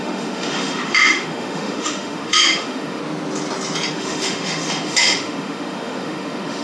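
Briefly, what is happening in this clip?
Cutlery clinking and scraping on a plate during eating.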